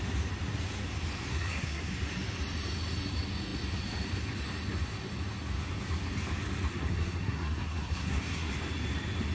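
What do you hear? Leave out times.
Freight train of tank cars rolling past close by: a steady, loud rumble of steel wheels on rail.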